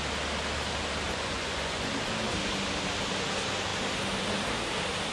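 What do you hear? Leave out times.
Tad Yuang waterfall's twin falls pouring into their plunge pool: a steady, even rush of falling water.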